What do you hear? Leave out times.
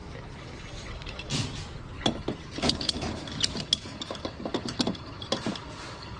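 Hand tools clicking and knocking on PVC water pipes at a plastic water tank, over a steady low hum.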